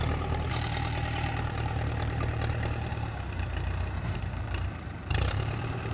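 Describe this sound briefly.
Belarus tractor's diesel engine running steadily as its front loader pushes soil.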